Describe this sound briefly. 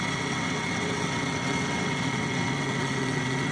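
Concrete mixer-pump system of a 3D construction printer running steadily: a loud, even machine drone with a constant high whine over it.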